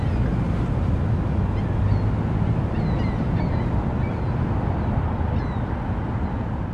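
Outdoor ambience: a steady low rumble of wind or water with scattered short bird chirps, fading out near the end.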